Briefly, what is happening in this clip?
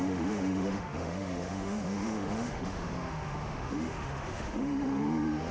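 Two-stroke enduro motorcycle engine being ridden hard over rough ground, its note rising and falling again and again as the throttle is worked on and off.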